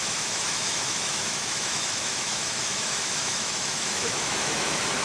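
Steady rushing noise on an Airbus A320 flight deck in flight: air streaming past the cockpit and the ventilation hiss, even and unbroken.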